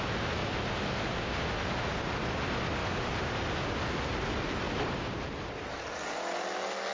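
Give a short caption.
Cars racing at highway speed.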